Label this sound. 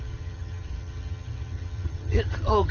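mains hum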